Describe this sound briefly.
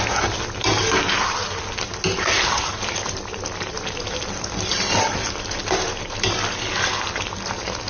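Chicken gravy sizzling in a metal pan as a metal spatula stirs it, with sharp clicks and scrapes of the spatula against the pan.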